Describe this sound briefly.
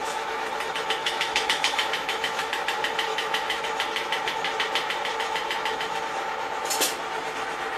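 Kettle-style popcorn machines running with a steady motor hum while the oil heats in their pots.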